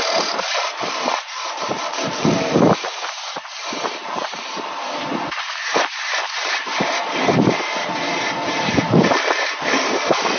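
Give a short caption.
A hand-held turning tool cutting a spinning wood blank on a wood lathe: a continuous rasping, scraping hiss with rapid fine crackle from the cut, varying as the tool moves along the piece.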